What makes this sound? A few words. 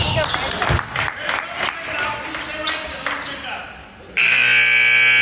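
buzzer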